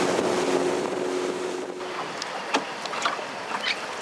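Motorboat engine running under a rush of wind and water, then easing off and fading out about halfway through, leaving a quieter wash of wind and water with a few short sharp ticks.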